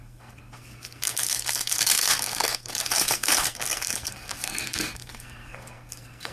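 Foil wrapper of a 2019 Panini Certified football card pack being torn open and crinkled in the hands. A burst of crackly ripping and crinkling starts a little under one and a half seconds in and lasts about four seconds, loudest in the middle.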